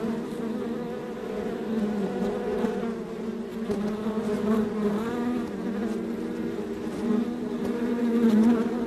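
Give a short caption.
A swarm of bees buzzing continuously, many overlapping wing tones wavering in pitch as a steady, dense buzz.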